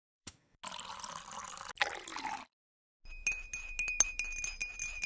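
Hot water poured into a ceramic mug, then a teaspoon stirring the tea, clinking quickly against the mug so it rings.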